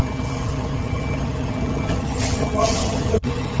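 A vehicle reversing alarm sounds repeated high-pitched beeps over the low, steady hum of an idling diesel engine. The source is most likely a terminal tractor backing a semi-trailer onto a rail pocket wagon.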